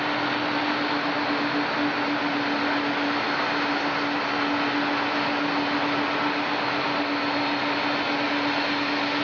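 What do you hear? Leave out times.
Airliner turbine running steadily at an airport: a constant noise with a steady low hum and a fainter high whine that hold unchanged.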